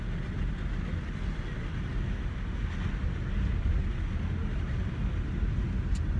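Steady low road and engine rumble inside the cabin of a moving van, with a brief click just after the start and another near the end.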